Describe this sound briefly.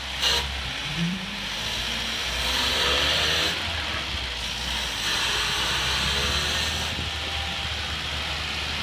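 Austin Morris LD van's four-cylinder petrol engine running uncovered inside the cab while the van drives off.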